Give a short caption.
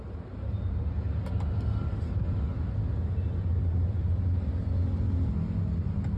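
Roadside traffic: a steady rumble of passing vehicle engines.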